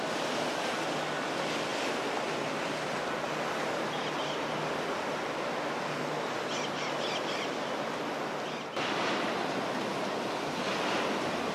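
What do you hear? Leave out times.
Steady rush of river water and wind buffeting the microphone.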